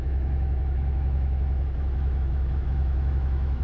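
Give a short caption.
2020 Suzuki SV650's 645 cc V-twin engine idling steadily, being run to warm the oil before an oil change.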